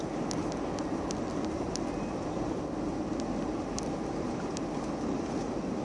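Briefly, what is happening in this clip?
Steady cabin noise inside a jet airliner in flight: a constant rumble of engines and airflow, with scattered faint ticks.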